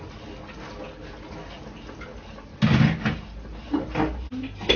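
Kitchen cookware clattering: a wooden spoon stirring in a pan on the stove, with pots and utensils knocking together, loudest in a cluster about three seconds in and a sharp clink near the end, over a steady faint hiss.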